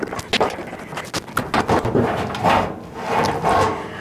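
Scattered light clicks and taps, with soft rustling, from hands working at a range's sheet-metal back plate and power cord; the sharpest click comes about half a second in.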